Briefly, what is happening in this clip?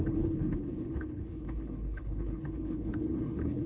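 Peterbilt 389 semi-truck's diesel engine rumbling steadily, heard inside the cab.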